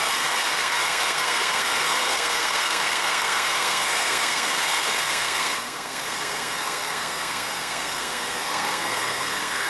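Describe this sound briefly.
End mill on a vertical milling machine taking a roughing cut across a small steel part, over a steady loud hiss from the spray nozzle aimed at the cutter.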